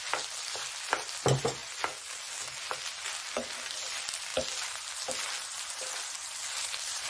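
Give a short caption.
Shrimp and egg fried rice sizzling in a frying pan as a wooden spatula stirs and tosses it, with frequent short scrapes and knocks of the spatula against the pan.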